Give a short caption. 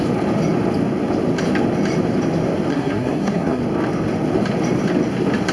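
Vintage electric streetcar running along its track, heard from inside the car: a steady rumble of wheels rolling on the rails, with scattered light clicks.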